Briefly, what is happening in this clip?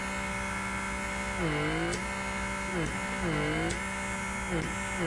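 Blackhead vacuum pore cleaner running with a steady electric motor hum.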